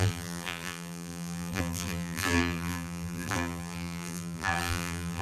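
A series of sharp knocks and clatters from a sheet-metal boiler access panel being handled and taken off. The loudest comes about two and a half seconds in.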